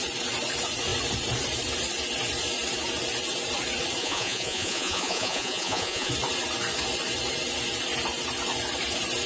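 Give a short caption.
Kitchen faucet running a steady stream into a sink, the water splashing over king crab legs held under it as they are rinsed.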